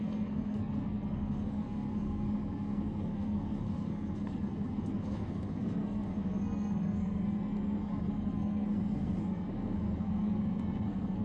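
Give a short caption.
Cummins ISL9 diesel engine of a 2011 NABI 40-SFW transit bus running at a steady, unchanging pace, heard from inside the bus as a continuous low hum.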